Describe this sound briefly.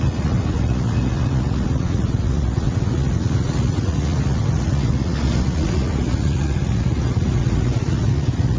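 Steady low engine rumble with road noise, heard from a vehicle moving along close behind a slow-moving heavy-haul truck and trailer.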